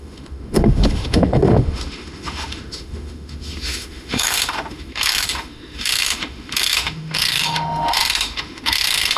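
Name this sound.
ratchet wrench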